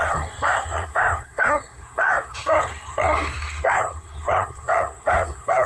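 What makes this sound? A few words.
meerkat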